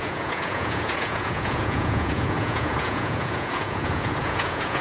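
A steady downpour of rain mixed with hail, with many sharp ticks of hailstones striking the ground and nearby surfaces over an even wash of rain noise.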